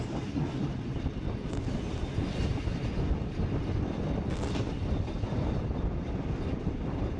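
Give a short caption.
Awam Express passenger train running, heard from on board: a steady rumble and clatter of the coaches' wheels on the track.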